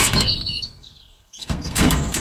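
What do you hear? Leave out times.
Small birds chirping and trilling throughout, broken by handling noises of small model pieces: two longer rustling scrapes early on.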